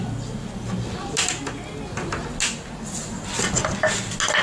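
Sharp knocks and cracks of a wooden packing crate's slats being worked loose with a hand tool: single strikes about a second in and near the middle, then a quick run of cracks and clicks near the end.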